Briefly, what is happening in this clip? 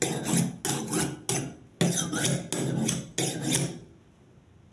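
Steel kitchen knife blade scraped rapidly back and forth across the rough unglazed foot ring of an upturned ceramic bowl, sharpening the edge as on a whetstone.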